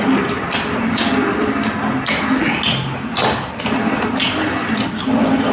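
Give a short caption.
Close-miked eating: wet chewing, lip smacks and slurps of instant noodles and omelette, with many short sharp wet clicks.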